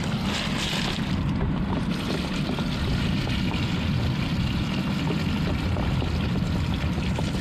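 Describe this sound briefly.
Water and whitebait poured from a plastic bucket onto a wooden-framed wire-mesh sieve, draining through the mesh into a tub below, over a steady low rumble.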